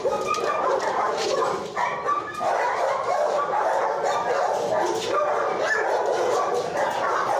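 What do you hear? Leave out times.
Several dogs in shelter kennels barking at once, an unbroken overlapping din of barks.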